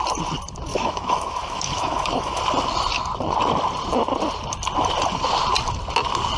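A hooked fish thrashing and splashing at the water's surface as it is scooped into a landing net: irregular splashes and knocks, with a faint steady hum underneath.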